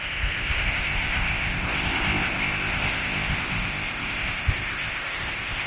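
Heavy rain pouring down in a cloudburst, a steady hiss of rain on paving, with a low rumble for a couple of seconds near the start.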